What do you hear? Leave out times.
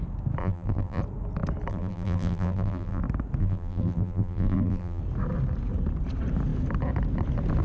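Wind buffeting the microphone, with many light clicks and knocks from a striped bass being handled in a landing net on a kayak.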